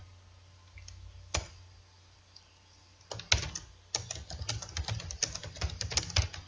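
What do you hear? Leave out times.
Typing on a computer keyboard.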